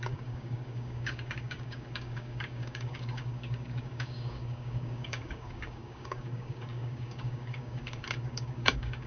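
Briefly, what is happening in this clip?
Small, irregular clicks and scrapes of a thin pick working along the edge of a phone's display frame, cleaning a water-damaged Vivo Y91, over a steady low hum.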